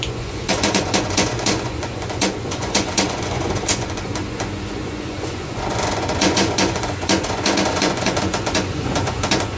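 1992 KONE traction elevator travelling in its shaft: a steady low hum with irregular sharp clicks and ticks, which come thickest in the second half.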